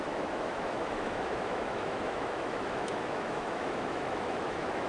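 Steady rush of the Spokane River running fast over rapids.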